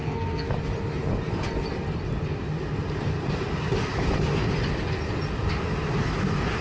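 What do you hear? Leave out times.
Train running at speed, heard from aboard: a steady rumble of wheels on rails with irregular clacks as the wheels cross the rail joints.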